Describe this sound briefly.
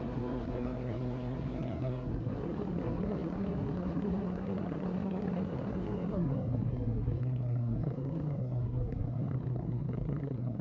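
Ported Suzuki Satria F150's single-cylinder four-stroke engine running through a very loud road-race exhaust while riding, its pitch climbing and dropping several times with throttle and gear changes. Wind rushes over the microphone.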